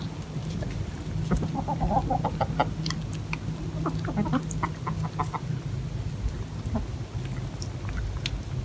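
Chickens clucking softly in short runs, about two seconds in and again around four to five seconds in, with a few light clicks, over a faint steady low hum.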